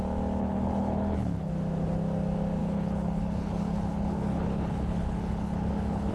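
Yamaha MT-07 parallel-twin motorcycle engine with a Dominator exhaust, heard while riding. It pulls with slowly rising revs, drops in pitch abruptly about one and a half seconds in, then runs at steady revs.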